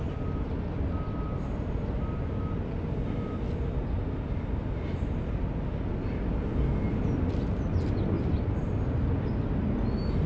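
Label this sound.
jet aircraft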